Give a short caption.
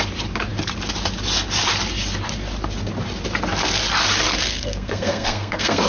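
Cardboard camera packaging being handled, with scattered knocks and scrapes as an inner box is slid out and opened.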